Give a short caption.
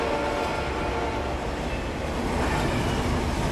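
Norfolk Southern freight train passing a grade crossing.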